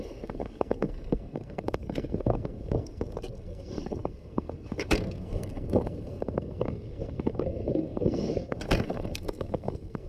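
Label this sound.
spud bar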